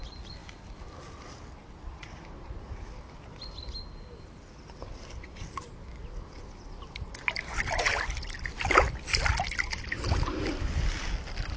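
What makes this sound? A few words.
water splashing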